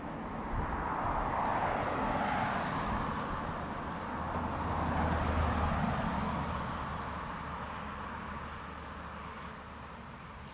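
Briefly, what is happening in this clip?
Cars driving past one after another, the tyre and engine noise of each swelling as it nears and fading as it goes, three or four in a row.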